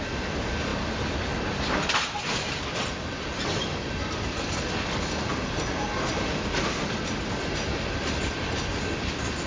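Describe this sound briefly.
A freight train's cars rolling past.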